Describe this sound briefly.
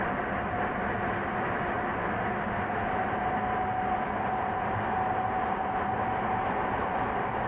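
Sapporo subway 9000-series train on rubber tyres, heard from inside the car, running at speed with a dense steady rumble and a whine from its Hitachi IGBT traction drive.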